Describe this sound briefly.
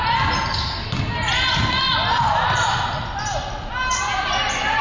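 Basketball dribbling on a hardwood gym floor during play, with players' voices calling out, echoing in a large gymnasium.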